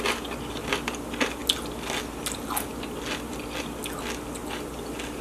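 A person chewing a mouthful of salsa-dipped tortilla chip, a run of soft, irregular crunches.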